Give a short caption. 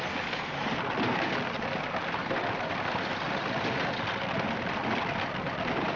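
Many wooden barrels rolling and bumping down a paved street: a continuous rumbling clatter.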